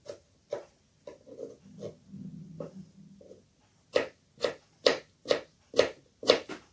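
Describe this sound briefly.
Kitchen knife chopping peeled raw potatoes on a cutting board.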